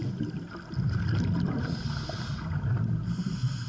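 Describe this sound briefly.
Scuba divers' regulator breathing recorded underwater.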